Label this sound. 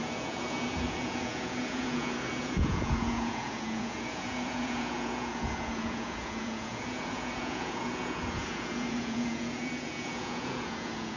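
vacuum cleaner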